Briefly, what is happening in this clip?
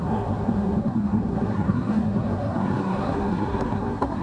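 Wind buffeting the microphone over the steady rush of water past a sailing trimaran's hulls at speed in heavy seas.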